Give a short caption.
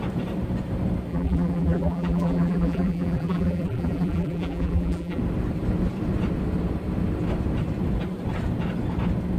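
Steady low engine drone and road noise inside a moving coach bus.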